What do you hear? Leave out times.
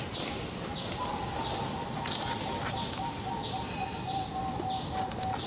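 Outdoor wildlife ambience.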